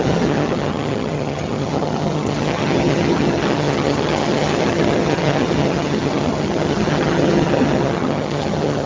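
Ocean waves washing steadily, swelling and easing slowly.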